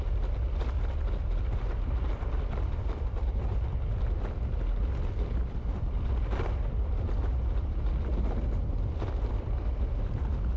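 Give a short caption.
Wind rumbling over a bike-mounted GoPro's microphone, with tyre and road noise, as the bicycle rides along a paved trail.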